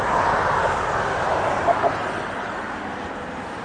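Steady rushing noise of a passing vehicle, slowly fading away.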